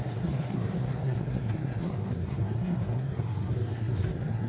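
Scania OmniLink city bus driving, heard from inside the passenger cabin: a steady low engine drone with an even hiss of tyres on the wet road.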